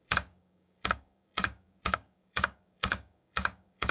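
Epomaker GK96S mechanical keyboard keys struck hard one at a time, eight sharp clacks at about two a second, each with a little ring after it. It is a test of the board for ringing: only a slight ring, and no rattle.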